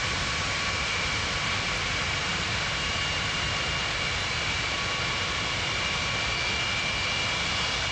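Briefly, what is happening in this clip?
Aircraft engines running steadily.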